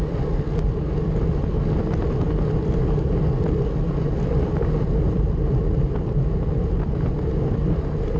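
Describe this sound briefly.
Steady wind rush on the microphone and road rumble from a road bike ridden at time-trial speed, with occasional faint ticks.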